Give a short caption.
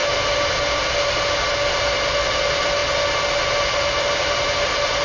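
Rack-mount server cooling fans running at full speed just after power-on: a steady, loud whoosh with a high whine. The loudest are the disk shelf's (DAS) original fans, which run flat out at start-up and only step down after a couple of minutes.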